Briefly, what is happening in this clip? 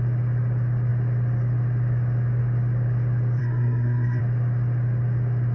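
Steady low hum.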